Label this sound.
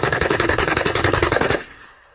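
assault rifle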